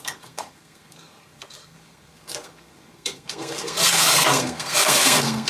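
Domestic flatbed knitting machine: a few light clicks as the metal needles are handled with a transfer tool for a decrease, then a little past halfway the carriage is pushed across the needle bed, knitting a row with a loud rattling swish that swells and eases.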